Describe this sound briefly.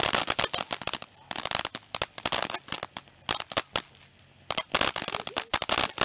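Ground fountain firework spraying sparks: a brief hiss.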